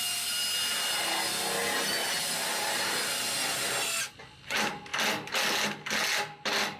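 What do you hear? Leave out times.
Cordless 14.4 V drill driving a screw into a steel support frame.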